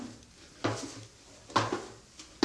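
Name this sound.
footsteps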